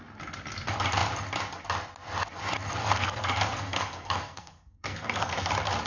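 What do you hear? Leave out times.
Marbles rolling and clattering along wooden spiral tracks and plastic marble-run chutes.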